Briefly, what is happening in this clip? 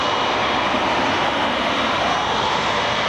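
Boeing 757's two Rolls-Royce RB211-535E4B turbofan engines running at taxi power as the airliner rolls along the taxiway: a steady jet whine with thin high tones over a rushing hiss.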